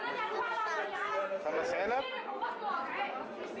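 Speech only: voices talking throughout, with more than one person speaking.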